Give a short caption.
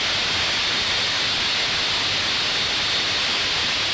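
Angle grinder cutting into the welded steel shell of a hermetic air-conditioner compressor: a loud, steady grinding that runs without a break.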